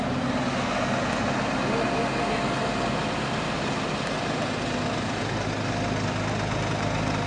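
Emergency vehicles' engines idling steadily, a low continuous hum, with voices talking in the background; the sound cuts off abruptly near the end.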